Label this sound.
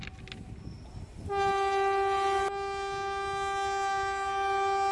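train horn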